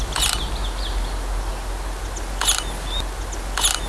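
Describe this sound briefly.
Sony A7R II mirrorless camera shutter firing, about five or six sharp clicks at uneven intervals, some in quick pairs, as frames are taken one at a time.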